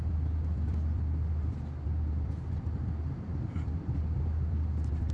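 Steady low rumble of cabin noise aboard an Airbus A321 with IAE V2500 engines in flight. A magazine page is turned near the start.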